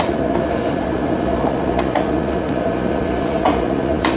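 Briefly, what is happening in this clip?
A few light clicks and taps as a spark plug is threaded by hand into a portable generator's plug hole, over a steady low hum.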